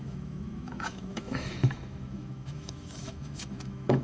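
Thick baseball trading cards handled and slid against one another, with light clicks and a brief rustle. A single sharp tap near the end is the loudest sound.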